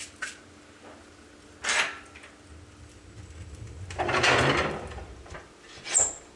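Clicks and clunks from the cast-iron door and handle of a soapstone wood stove being worked by hand, with a longer scraping rush a little past halfway and a sharp metallic latch-like click near the end. Under it runs a faint steady hum from the heat-powered stove-top fans.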